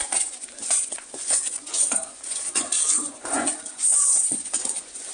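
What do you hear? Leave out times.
Hooves of a walking black-and-white dairy cow and people's footsteps on concrete.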